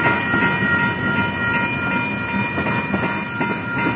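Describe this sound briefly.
Freight train of tank cars rolling slowly through a grade crossing, its wheels rumbling and clacking over the rails.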